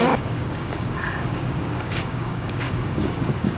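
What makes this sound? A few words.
puppy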